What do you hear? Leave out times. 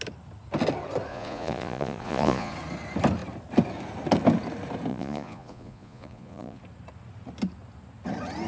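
Battery-powered CAT ride-on toy dump truck driving on concrete.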